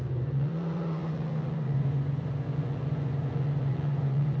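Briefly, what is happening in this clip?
Sea-Doo personal watercraft engine running hard on the water.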